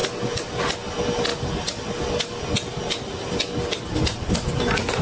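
A knife blade knocking against a cutting board as a raw rib rack is cut apart between the ribs: irregular sharp taps about once or twice a second, over a steady hum.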